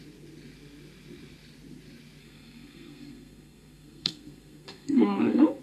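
Small sharp clicks of diamond-painting work: a single loud click about four seconds in and a few fainter ones, over a faint background. A brief burst of voice comes near the end.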